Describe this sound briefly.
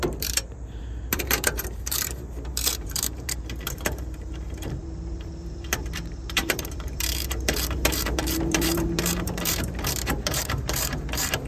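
Ratchet wrench with a 7/16 socket clicking in rapid runs, with short pauses, as nylon locking nuts are cinched down on bolted steel brackets.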